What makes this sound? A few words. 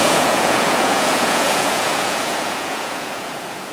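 ocean waves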